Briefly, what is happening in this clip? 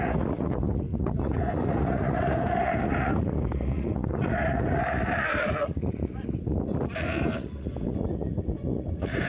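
Young camel bawling in distress as it is wrestled down and restrained.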